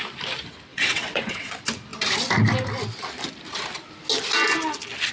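Irregular clanks and knocks of bricklaying work, with metal pans and bricks being handled, and a heavy thud about two and a half seconds in.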